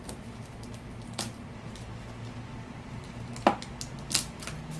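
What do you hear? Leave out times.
Packaging being opened by hand: scissors snipping.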